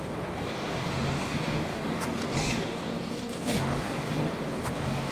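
Steady rumble of road traffic with a low engine hum, with a few brief sharper sounds over it around the middle.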